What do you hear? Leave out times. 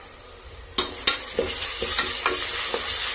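A metal spoon stirs and scrapes sliced onions and ginger-garlic paste frying in oil in a pressure cooker pot, with sizzling and repeated clinks of the spoon against the pot.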